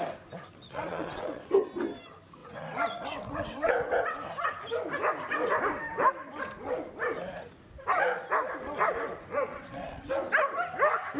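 A young shepherd dog vocalizing while it grips and tugs a bite pillow: many short pitched calls that rise and fall, coming in a near-continuous string.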